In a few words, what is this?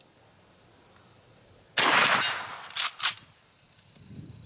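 rifle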